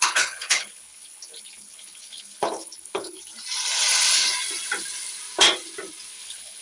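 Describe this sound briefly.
Metal spoon clinking and scraping irregularly against a frying pan as a tadka of onions, tomatoes and green chillies sizzles in hot oil.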